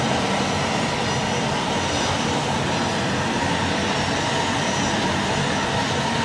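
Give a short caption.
Jet aircraft engine noise running steadily: a continuous rushing sound with a faint steady whine.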